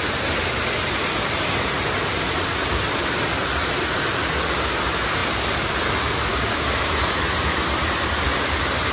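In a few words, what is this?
waterfall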